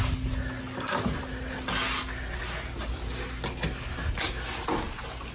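Hotel room door being pushed open and the room entered: a few sharp clicks and knocks over a low steady hum.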